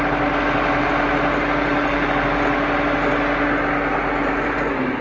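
Tractor engine running steadily, heard from inside the cab, with a steady hum that stops about five seconds in as the sound drops slightly quieter.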